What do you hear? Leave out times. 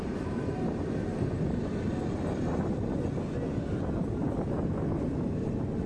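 Kalka–Shimla narrow-gauge toy train running, heard from on board: a steady, loud rumble and rattle of the carriage on the track.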